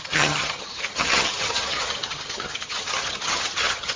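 Plastic snack packets being handled and opened by hand, with a quick, uneven run of crinkles and rustles.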